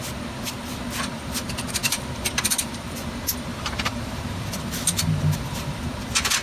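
Scattered light metallic clicks and taps from hand tools working on a steel post clamped to a steel fixture table, with a quick run of clicks about one and a half to two and a half seconds in and the sharpest cluster near the end, over a steady low hum.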